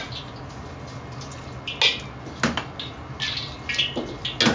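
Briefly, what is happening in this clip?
Egg noodles frying in hot oil in an iron wok.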